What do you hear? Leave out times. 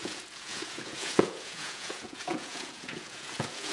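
Bubble wrap crinkling and cardboard box flaps rustling as a wrapped pot is handled and lifted out of its box, with scattered sharp clicks and crackles.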